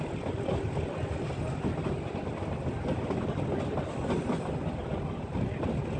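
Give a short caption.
A meter-gauge passenger train heard from inside a coach: steady wheel-and-rail clatter with the clicks of rail joints, and a YDM-4 diesel locomotive working hard as it accelerates.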